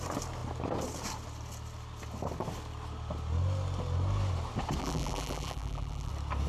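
Suzuki Jimny JB23's 660 cc three-cylinder turbo engine running low and slow as the truck crawls over loose rock, with sharp knocks and crunches of stones under the tyres. The engine note swells briefly about three and a half seconds in.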